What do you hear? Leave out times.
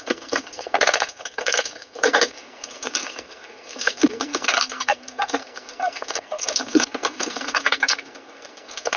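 Irregular bursts of clicking, crackling and rustling as LED strip lighting is handled and pressed into place along a ceiling cove by hand.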